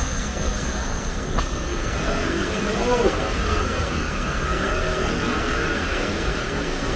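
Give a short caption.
City street ambience.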